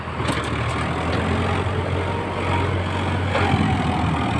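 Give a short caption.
Diesel tractor engine running hard under heavy load while pulling on steel tow cables, its rear tyres spinning and churning loose dirt.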